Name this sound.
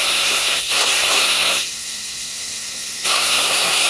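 air blow gun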